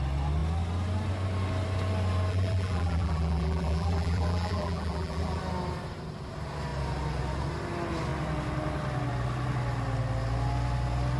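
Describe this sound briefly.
Hyundai dump truck's diesel engine driving under a full load of earth.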